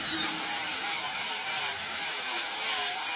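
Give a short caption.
Angle grinder running with its abrasive disc pressed against the steel blade of a knife made from a broken brake disc.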